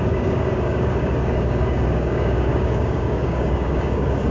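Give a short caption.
A tug's diesel engines and thrusters running, a steady low drone heard inside the wheelhouse as the tug works against a ship's hull.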